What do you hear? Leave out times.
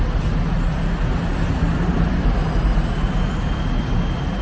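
Steady road traffic noise, with engine rumble swelling a few times as vehicles pass.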